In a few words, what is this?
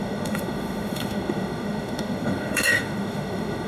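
cutlery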